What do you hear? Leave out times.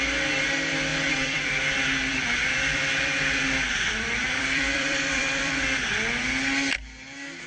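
2012 Arctic Cat M800 snowmobile's two-stroke twin engine with an aftermarket HPS can exhaust, running hard with the pitch dipping and rising again and again as the throttle is worked, over a steady loud hiss, heard from the rider's helmet.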